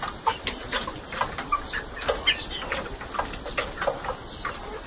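Chickens pecking at feed, a scatter of light, irregular taps, with a few short, soft clucks.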